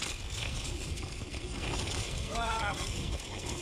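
Wind rushing over the camera microphone and a BMX's tyres rumbling over a rocky dirt trail on a fast descent, with small knocks and rattles from the bike over the stones.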